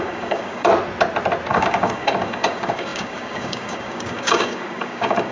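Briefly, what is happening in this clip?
Irregular metallic clicks, clinks and scrapes of hand work inside a microwave oven's sheet-metal base as a replacement transformer is fitted.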